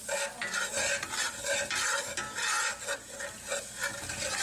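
A metal spoon stirs and scrapes around a cast-iron skillet in repeated strokes, while a hot butter-and-flour roux sizzles as milk is poured into it.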